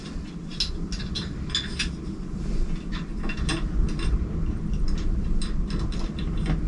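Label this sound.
bike tools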